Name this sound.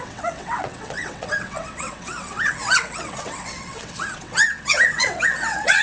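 puppies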